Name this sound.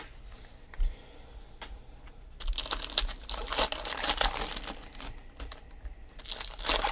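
card pack wrapper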